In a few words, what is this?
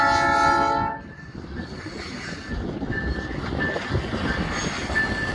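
train horn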